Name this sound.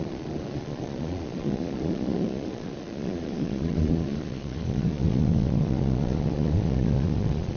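thunder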